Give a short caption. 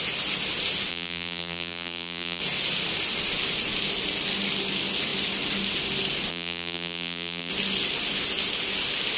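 Heavy rain falling steadily, with runoff pouring off a roof edge and splashing onto wet pavement: an even, unbroken hiss.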